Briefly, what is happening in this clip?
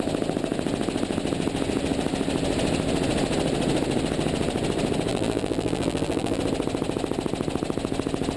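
Steady, loud rotor and engine noise from the aircraft carrying the camera, with a constant hum.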